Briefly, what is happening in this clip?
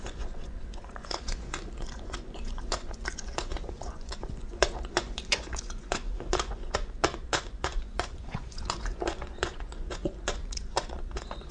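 Close-miked biting and chewing of ice chunks coated in matcha green tea powder: a dense run of fine crunches and crackles, with a few louder bites.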